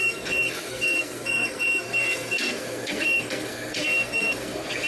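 Portable walking-pad treadmill beeping: about a dozen short, high beeps, roughly two a second, as buttons on its remote are pressed. Footsteps on the moving belt sound underneath, and the beeps stop shortly before the end.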